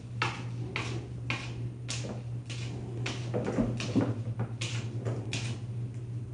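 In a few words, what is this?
kitten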